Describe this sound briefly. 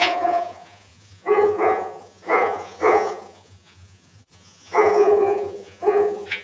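A dog barking repeatedly, about seven loud barks.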